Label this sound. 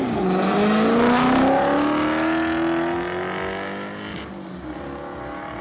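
car engine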